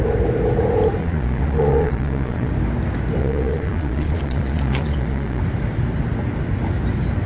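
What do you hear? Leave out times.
Steady high-pitched insect chorus over a constant low outdoor rumble.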